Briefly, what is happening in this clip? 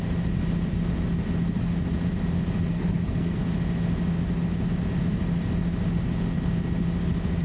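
Helicopter in steady flight, heard from on board: constant engine and rotor noise with a strong steady low hum and fainter higher whines, unchanging throughout.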